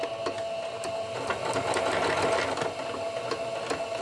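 Domestic electric sewing machine running steadily, a motor hum with rapid needle clicks, starting abruptly and stopping after about four seconds. It is reverse-stitching (backstitching) at the end of a seam through fabric and thermal batting.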